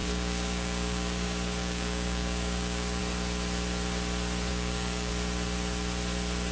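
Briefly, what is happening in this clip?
Steady mains hum with a loud hiss of static, unchanging, with no program sound over it: electrical noise in the sound system or recording feed.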